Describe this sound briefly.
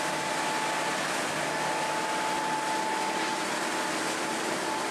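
A motorboat's engine running at a steady cruising drone with a constant hum, over the rush of water and wind against the hull.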